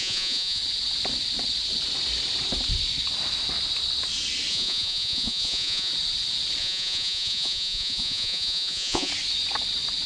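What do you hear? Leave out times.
Rainforest insect chorus.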